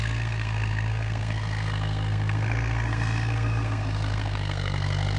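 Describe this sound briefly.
Farm tractor's diesel engine running steadily under load while plowing, with a low hum. It grows gradually louder as the tractor draws near.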